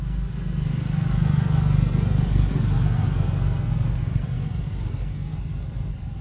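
Low rumble of a passing motor vehicle, swelling to its loudest about two seconds in and then slowly fading.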